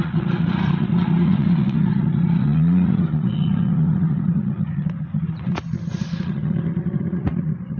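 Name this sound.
pickup engine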